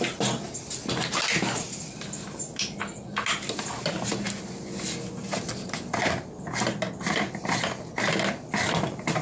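Plastic pump-up garden sprayer being handled: irregular clicks and knocks as its tank, cap and pump handle are worked.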